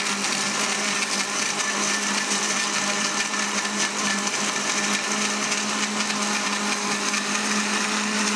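Electric blender running steadily, its motor whirring as it mixes ice and liquid into a cocktail. It switches off just before the end.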